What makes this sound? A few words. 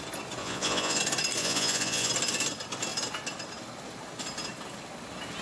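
roller coaster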